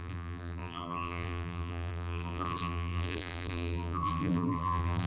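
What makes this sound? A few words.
bird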